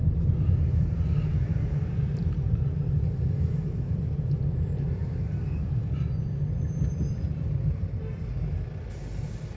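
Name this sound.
car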